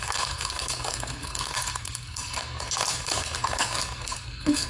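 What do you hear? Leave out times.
Foil wrapper of a Pokémon trading-card booster pack crinkling and crackling in the hands as it is pulled open.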